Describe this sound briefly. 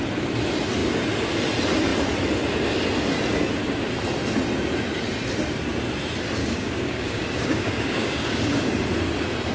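Double-stack intermodal container train rolling past at speed: a steady, loud rumble of steel wheels on rail with rhythmic clicking from the wheels, and a faint high wheel squeal rising and falling now and then.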